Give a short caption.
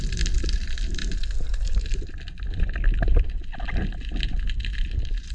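Underwater camera sound: muffled water moving and gurgling, with a heavy low rumble and scattered small clicks.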